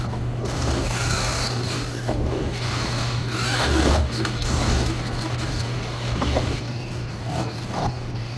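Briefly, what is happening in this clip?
Small hobby robot's servo and stepper motors and wheels moving, in short irregular bursts of mechanical noise, over a steady low hum.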